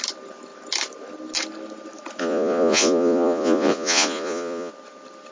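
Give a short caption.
A thin pointed steel tool picking and scraping inside a metal screwdriver ferrule to dig out old handle wood.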